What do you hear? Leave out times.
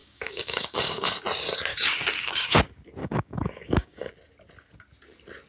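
Rustling and scraping of hands handling a small Lego robot figure and the camera, with a few sharp knocks.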